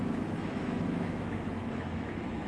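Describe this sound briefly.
Mercedes-Benz Citaro C2 Hybrid city bus standing at a stop with its engine running at idle.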